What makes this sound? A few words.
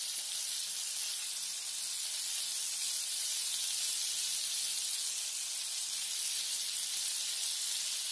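frying food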